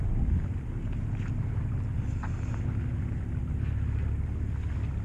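Fishing boat's engine running steadily in a low drone. A single sharp click about four and a half seconds in.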